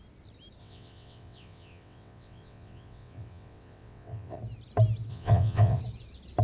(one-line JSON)
{"title": "Utena, Lithuania, plastic bottle in wind", "date": "2012-06-21 16:40:00", "description": "plastic bottle hooked on a stick to scare off wild hogs", "latitude": "55.55", "longitude": "25.57", "altitude": "103", "timezone": "Europe/Vilnius"}